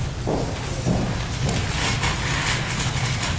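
Meeting-room background: a steady low hum with faint scattered rustling and shuffling of papers and chairs, after a low thump at the very start.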